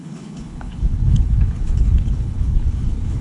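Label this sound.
plastic bag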